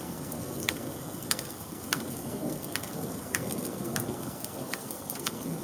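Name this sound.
thunderstorm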